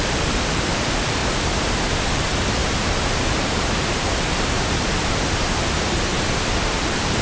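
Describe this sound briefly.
Old analogue television static: a steady, even hiss of white noise, the sound of a set tuned to no signal.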